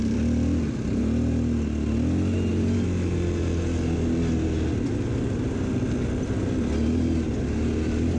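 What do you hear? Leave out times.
ATV engines running while riding a dirt trail, the pitch rising and falling with the throttle.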